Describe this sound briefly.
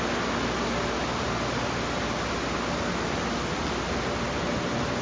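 Steady rush of water spray and running car wash tunnel equipment, with faint steady motor hums underneath and no sudden changes.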